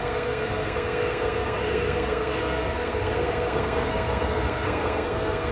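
Steady machinery hum with a couple of held tones over a rumbling noise, unchanging and without any punching strokes.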